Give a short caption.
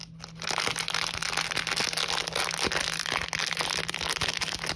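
Clear plastic candy packaging crinkling under the hands.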